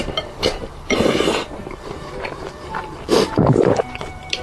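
Close-miked eating sounds: a man slurping in a mouthful of noodles, with a noisy slurp about a second in, then chewing with the loudest mouth sounds just after three seconds, among small clicks of mouth and chopsticks.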